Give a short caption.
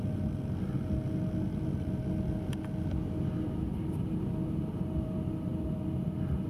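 Steady drone of a high-reach demolition excavator's diesel engine and hydraulics working the tower, a low rumble with a constant hum.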